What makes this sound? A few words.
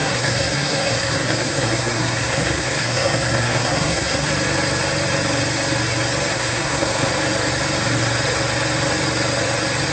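milling machine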